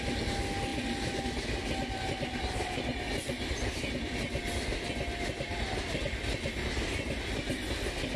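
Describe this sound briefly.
Indian Railways express passenger coaches rushing past close by at speed: a steady loud rumble and rush of steel wheels on rail, with fast clickety-clack over the rail joints.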